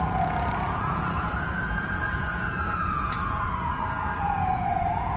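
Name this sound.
siren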